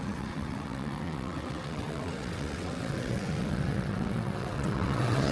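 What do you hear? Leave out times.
Road traffic: engines of passing vehicles.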